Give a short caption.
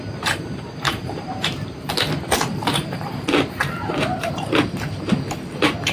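Close-miked chewing and lip-smacking of a man eating fatty pork curry and rice by hand.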